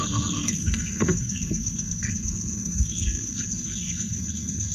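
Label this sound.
bird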